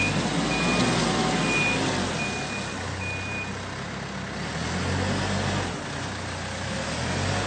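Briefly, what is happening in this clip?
CASE TX170-45 telehandler's diesel engine running, revving up and down several times as the machine manoeuvres.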